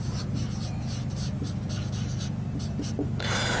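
Marker pen writing on a whiteboard, a quick run of short strokes, over a steady low hum. A short hiss comes near the end, after the writing stops.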